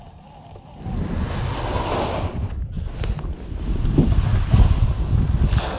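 Wind buffeting the microphone, mixed with clothing rustle as a person climbs into a canoe from the bank. It starts about a second in and ends with a few light knocks.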